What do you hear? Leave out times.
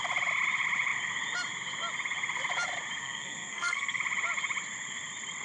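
Summer night chorus of frogs and insects.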